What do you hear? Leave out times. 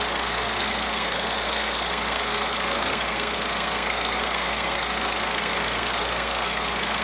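A 16mm film projector running: a steady mechanical whir that does not change.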